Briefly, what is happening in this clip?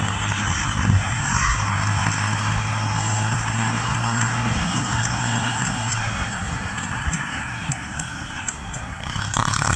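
Kubota M6040 tractor's diesel engine running steadily in the field.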